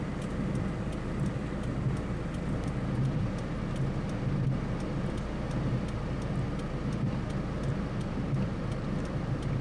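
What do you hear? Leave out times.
Car cabin noise while driving on a wet road in rain.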